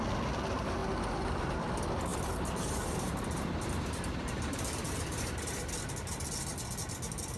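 Diesel locomotive's engine rumbling as it rolls past at close range, followed from about two seconds in by double-deck passenger coaches running by with rapid clicking and rattling from their wheels on the track.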